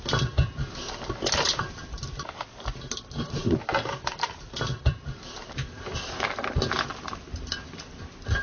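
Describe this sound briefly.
Hands kneading a crumbly mixture of chopped dried fruit and nuts in a large enamel basin, with irregular knocks, clinks and scrapes against the basin.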